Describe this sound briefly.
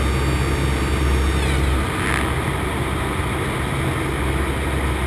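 C-130 Hercules turboprop engines droning steadily with a deep hum, with rushing air noise, heard from inside the cargo hold with a door open.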